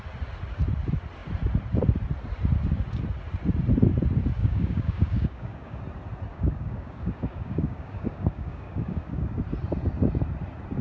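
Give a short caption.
Wind buffeting the microphone in irregular gusts, a low rushing that swells and drops.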